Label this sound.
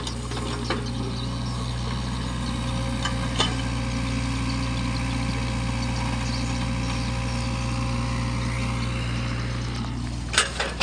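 excavator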